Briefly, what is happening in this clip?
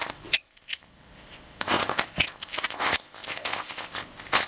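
Thin plastic carrier bag crinkling and rustling in irregular bursts as it is handled and opened and a plastic clear file is drawn out.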